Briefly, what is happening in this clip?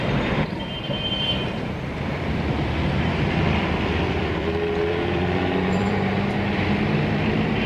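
City street traffic.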